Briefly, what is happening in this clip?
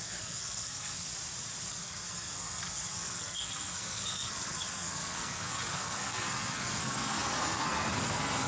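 Road traffic noise.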